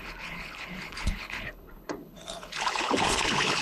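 Hooked bass splashing and thrashing at the water's surface while being reeled in, loudest about three seconds in, over a low noisy rustle.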